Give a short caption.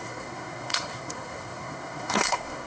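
A handheld plastic circle paper punch clicking as it is handled: three separate sharp clicks, the last a quick rattle of two or three.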